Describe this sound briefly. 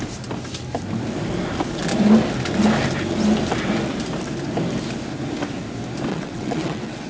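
1996 Ford Bronco's 5.8-litre (351 Windsor) V8 running while the full-size truck turns circles on snow, with steady tyre and road noise.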